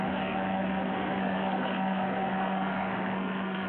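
Steady electrical hum and fan noise from a running vacuum-tube RF power supply and its cooling fans: one constant low tone with fainter higher tones over an even rushing noise.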